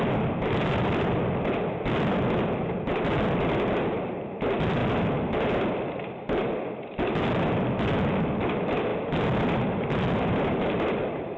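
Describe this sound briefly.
Mascletà firecrackers: a dense, nonstop, very loud barrage of detonations.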